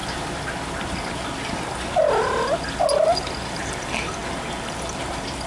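Cat mewing twice, two short calls close together, each dipping and rising in pitch. A faint click follows about a second later.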